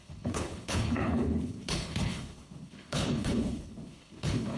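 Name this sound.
punching mitts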